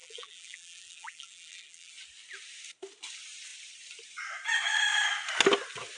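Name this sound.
animal call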